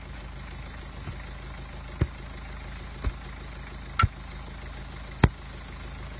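4x4's engine idling steadily, with five sharp knocks about a second apart; the loudest comes about five seconds in.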